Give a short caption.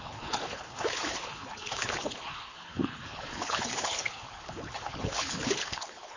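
Stream water splashing and trickling, with a string of irregular splashes over the steady run of the water.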